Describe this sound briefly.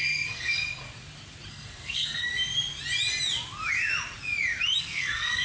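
Several birds chirping and whistling, many short rising and falling calls overlapping, over a steady low hum.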